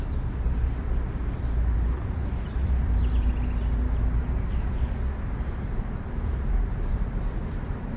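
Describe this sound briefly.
Bees humming around the blossoms of a white ipê tree, over a steady low outdoor rumble.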